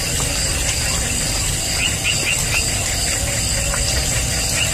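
Steady outdoor insect chorus, a high buzzing that holds level, with a short run of quick chirps about two seconds in and a couple more near the end.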